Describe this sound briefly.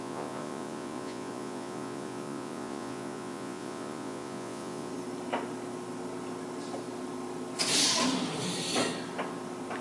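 Steady hum of a Mazak Oil Country hollow-spindle engine lathe's drive, with a few single clicks.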